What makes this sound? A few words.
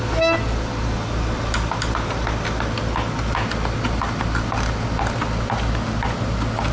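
accordion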